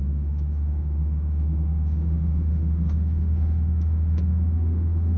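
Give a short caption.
Engine and road noise inside a moving van's cabin.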